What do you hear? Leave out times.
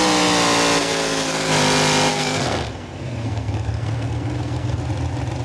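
Super stock 4x4 pulling truck's engine at full throttle down the track.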